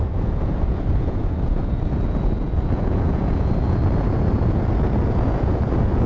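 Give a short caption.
Heavy wind noise buffeting the microphone of a motorcycle rider at speed, with the bike's engine running underneath. A faint high whine rises slowly in pitch a few times.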